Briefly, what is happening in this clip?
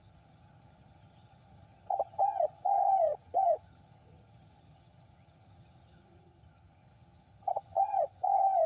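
Spotted dove (tekukur) cooing.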